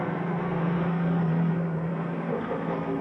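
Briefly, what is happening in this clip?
City street traffic: a steady wash of car, bus and truck engines and tyres.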